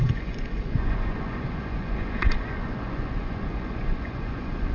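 Water lapping and splashing around a plastic kayak as it is paddled and handled, with a few faint knocks and one sharp click about two and a half seconds in.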